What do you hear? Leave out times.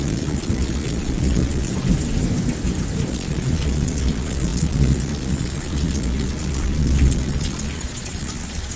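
Steady heavy rain with rolling thunder.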